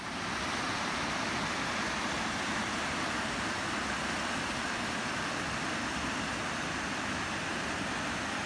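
Small waterfall on the Gila River pouring over rocks into a pool: a loud, steady, even rush of water.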